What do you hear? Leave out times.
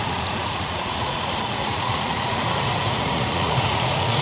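Slow convoy of police vans passing on a wet cobbled street: engines running and tyre noise on the wet road.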